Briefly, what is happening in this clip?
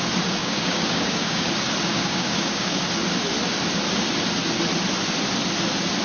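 Steady rush of water from the Mirage volcano's fountain jets spraying and falling back into the lagoon.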